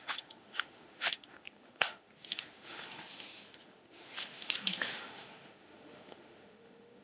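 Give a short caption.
Gloved hands handling small handheld examination instruments.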